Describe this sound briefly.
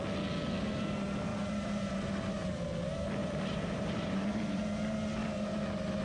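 FPV racing quadcopter's brushless motors (Cobra 2205 2500kv) and propellers buzzing, the pitch wavering up and down as the throttle changes. Motocross bike engines rev at a lower pitch underneath.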